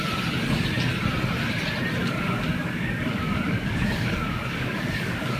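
Emergency-vehicle siren wailing, its pitch rising and falling about once a second, over the steady hiss of heavy rain.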